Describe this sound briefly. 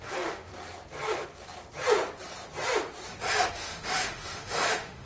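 Handsaw cutting through a wooden board to take off a corner, in even back-and-forth strokes. The strokes start light.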